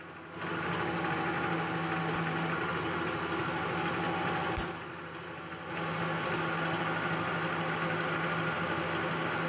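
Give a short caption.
Bridgeport milling machine's spindle running steadily, turning an edge finder.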